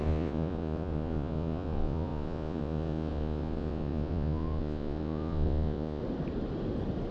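Waves breaking and washing up a sandy beach, with wind buffeting the microphone: a steady, unbroken rush of surf noise.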